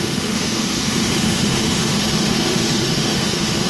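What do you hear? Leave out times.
Masala-coated fish deep-frying in coconut oil in a wok, the oil sizzling steadily over a low, even rumble.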